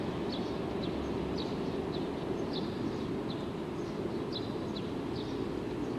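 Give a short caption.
DE10 diesel-hydraulic locomotive running light, its V12 diesel engine running steadily as the locomotive moves slowly away across the yard tracks.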